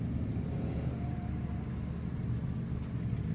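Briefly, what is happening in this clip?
Cars rolling slowly past at low revs, engines running under a steady low drone.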